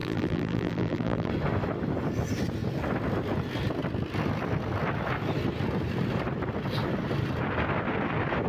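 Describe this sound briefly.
Riding a motorbike along an open road: the engine runs steadily under wind rushing over the microphone.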